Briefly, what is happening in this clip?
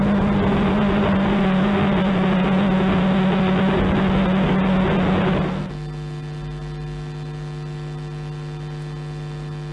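A pack of BMW racing cars running at high revs as they pass on the track.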